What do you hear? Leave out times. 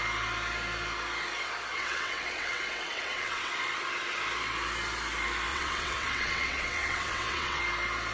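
Small handheld hair dryer running steadily with a thin high whine, blowing air onto a poodle's freshly bathed coat to dry it.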